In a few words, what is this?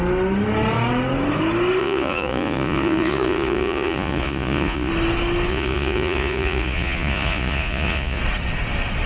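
car engine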